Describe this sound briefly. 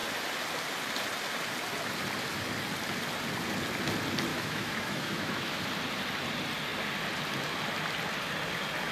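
Heavy rain falling steadily on streets and pavement, a dense, even hiss.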